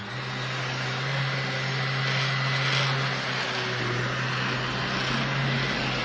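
Electric random orbital sander with a 120-grit disc starting up and then running steadily against an aluminium piece, a steady hum over a broad hiss, in the first flattening pass to take out deep scratches.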